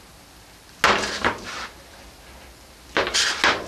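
Knife blade chopping through a soap bar and knocking down onto the die cutter and work surface: one sharp knock about a second in, then a quick cluster of knocks and scrapes near the end.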